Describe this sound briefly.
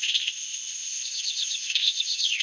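Natural ambience of many short bird chirps.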